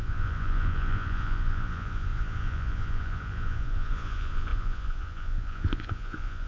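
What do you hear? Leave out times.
Skis running downhill over snow, with wind rushing on the camera microphone and a steady hiss of the skis sliding.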